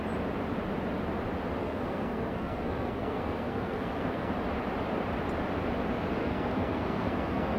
Corral, Chili - AMB CHAIHUÍN LARGE OCEAN SHORE FAR AIRY MS MKH MATRICED
This is a recording up from a hill located in Chaihuín. Mics are pointed towards the ocean. I used Sennheiser MS microphones (MKH8050 MKH30) and a Sound Devices 633.
Región de Los Ríos, Chile